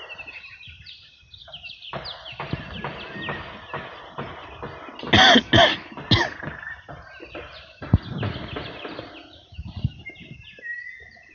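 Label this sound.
bird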